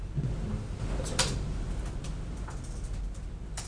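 A few scattered sharp clicks from a laptop keyboard as a command is typed and entered, with the loudest about one and a half seconds in and just before the end, over a steady low hum.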